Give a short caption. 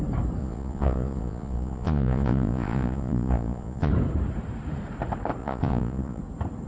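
Aerial firework shells bursting: about a dozen sharp bangs at uneven intervals, several in quick pairs, each trailing off in a low rumbling echo.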